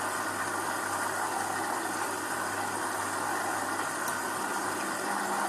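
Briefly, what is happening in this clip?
Bosch front-loading washing machine taking in water.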